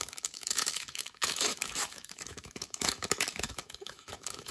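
Wrapper of a Panini Donruss Optic football card pack crinkling and crackling as it is handled, in quick irregular rustles throughout.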